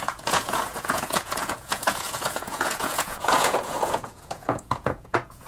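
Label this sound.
paper wrapping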